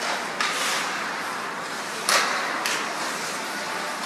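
Ice hockey being played in an arena: steady rink noise of skates on ice and a murmuring crowd, broken by sharp clacks of sticks and puck, the loudest about two seconds in.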